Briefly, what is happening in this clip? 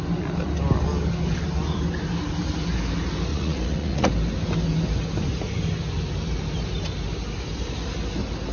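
Low, steady rumble of a 2009 Mercedes GL450's V8 idling.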